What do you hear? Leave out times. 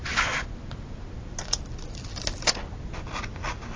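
A stylus rubbed over paper in runs of short, scratchy strokes with brief pauses between them, burnishing a rose design onto a journal page.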